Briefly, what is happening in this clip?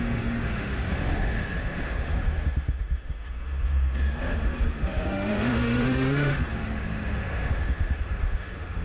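Motocross bike engine, heard from on board while racing, revving up and dropping back again and again as the rider works through the track, with constant low wind noise on the microphone.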